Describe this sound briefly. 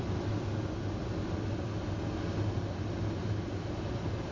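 Steady rush of air over an ultralight plane gliding with its engine shut off and propeller stopped, heard inside the cockpit, with a low steady drone beneath it.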